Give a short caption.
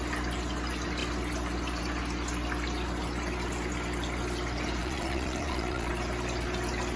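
Aquarium water trickling and splashing steadily over a low, steady hum.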